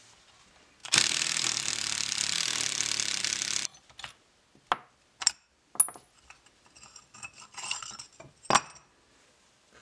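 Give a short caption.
Metal tools clicking and knocking against a motorcycle hydraulic brake caliper as it is taken apart.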